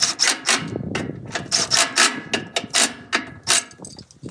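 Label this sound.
tool handling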